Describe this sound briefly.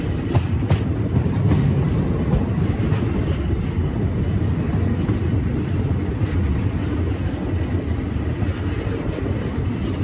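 Passenger train running along the rails, heard from aboard a coach: a steady rumble of wheels on track with scattered clicks.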